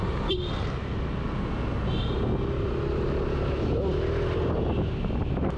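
Riding noise from a Yamaha Mio Aerox 155 scooter on the move: a steady rush of wind over the microphone with the engine running underneath. A humming engine note comes up through the middle and wavers slightly.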